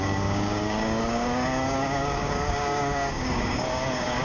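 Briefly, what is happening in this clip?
Rotax Mini Max 125cc two-stroke kart engine at racing speed, heard from on board the kart. Its pitch climbs steadily on each straight and drops away when the driver lifts for a corner, several times over.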